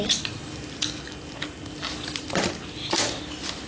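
A few sharp clicks and light rustles as sticks of chewing gum in their wrappers are handled and set down on a table.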